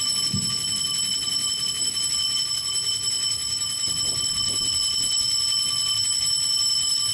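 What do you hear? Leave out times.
Altar bells rung without pause as the consecrated host is elevated at Mass, a steady high, bright ringing that holds throughout and marks the elevation.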